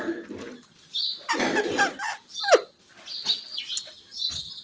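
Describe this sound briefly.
Indian ringneck parakeet making quiet chatter.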